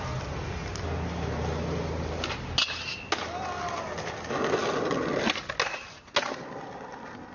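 Skateboard wheels rolling on a concrete sidewalk, a steady rumble, then several sharp clacks of the board from about two and a half seconds in.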